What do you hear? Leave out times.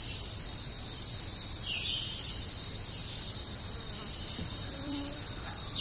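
Steady, unbroken high-pitched insect chorus.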